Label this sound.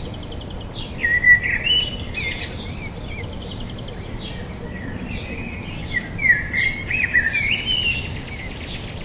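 songbird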